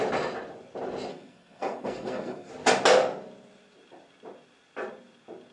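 Irregular knocks and clattering, like objects being handled and set down, with the loudest pair of sharp knocks about two and a half seconds in and another near the end.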